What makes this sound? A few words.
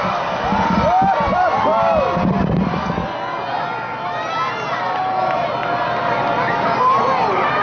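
crowd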